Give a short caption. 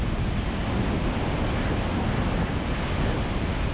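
Ocean surf breaking continuously against concrete tetrapods and a pebble shore: a steady rush of foaming water with a deep rumble underneath.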